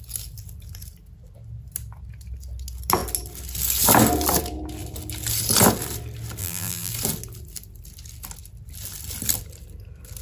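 Hands working through a tangled pile of costume jewellery: beaded necklaces and metal chains rustle and rattle in a few short bursts, the loudest about three and a half and five and a half seconds in.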